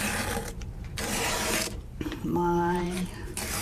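The point of an embroidery wand scratching along the paper backing of a sticky water-soluble stabilizer, scoring it in three strokes with short pauses between them. A brief hummed voice sound comes a little past halfway.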